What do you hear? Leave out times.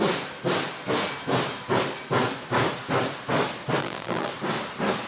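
Nickel Plate Road 765, a 2-8-4 Berkshire steam locomotive, working hard up a grade from a standing start.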